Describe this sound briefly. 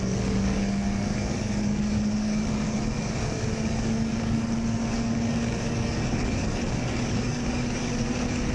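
Skoda Fabia RS Rally2's turbocharged 1.6-litre four-cylinder engine under hard load, heard from inside the cockpit over heavy road and wind noise.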